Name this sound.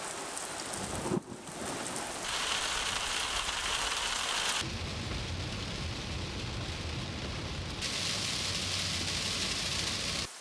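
thunderstorm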